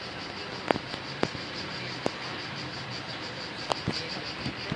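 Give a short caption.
Insects chirring in a steady, high, evenly pulsing drone, with a few sharp clicks now and then.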